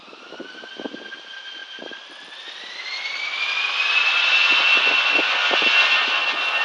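Jet airliner's turbofan engines spooling up to takeoff thrust as the takeoff roll begins. A rising whine climbs for about five seconds, then holds at a steady high pitch, getting much louder as it goes.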